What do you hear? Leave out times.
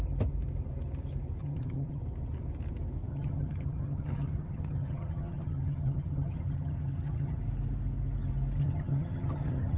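Steady low engine and drivetrain drone of an off-road vehicle heard from inside its cab as it crawls along a rough dirt trail, with a few brief knocks and rattles.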